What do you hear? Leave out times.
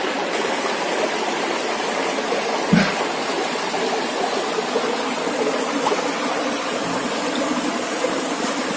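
Shallow stream running over rocks: a steady, even rush of water.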